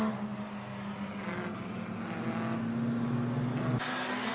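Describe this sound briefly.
Nissan Silvia S14 drift car's engine revving, its pitch rising and falling as it slides through corners.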